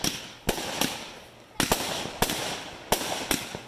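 Aerial fireworks bursting overhead: a quick string of about seven sharp bangs, irregularly spaced, each trailing off after the blast.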